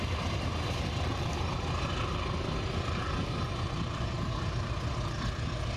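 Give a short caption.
Diesel locomotive hauling a commuter train as it passes, its engine running loud and steady with a low drone.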